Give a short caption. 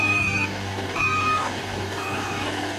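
New Holland TC5.30 combine harvester running steadily while harvesting chickpeas, a constant low engine hum under the clatter of the machinery.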